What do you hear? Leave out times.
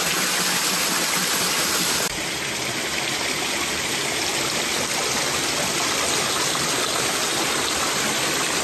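River water rushing over rocks.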